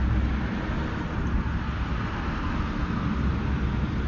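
Steady outdoor background rumble and hiss, heaviest in the low end, with no distinct event standing out.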